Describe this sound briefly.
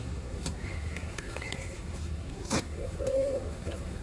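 Outdoor ambience.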